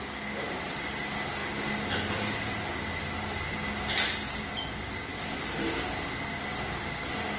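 Homemade hand-cranked roller bender working a perforated steel strip: a steady metallic rumble of the rollers turning and the strip passing through, with a brief louder scrape about four seconds in.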